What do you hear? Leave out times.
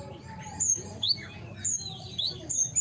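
A caged kolibri ninja (konin).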